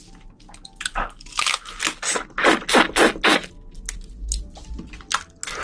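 Close-miked eating of soy-marinated raw crab: a run of sharp crunches and crackles as the shell is bitten, then a longer hissing suck near the end as the meat is drawn out of the shell.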